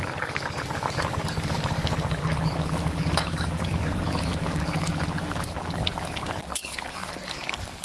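Jackfruit-and-potato curry bubbling and spluttering in the pan as fried paneer pieces are added and stirred in, over a steady low hum that stops about six and a half seconds in.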